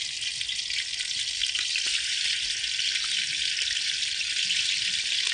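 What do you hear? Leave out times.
Olive oil heating in a large aluminium pot, with scattered light crackles and ticks.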